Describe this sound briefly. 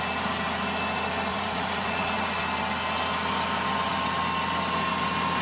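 Massey Ferguson 1200's Perkins six-cylinder diesel running steadily under load while pulling a four-furrow plough.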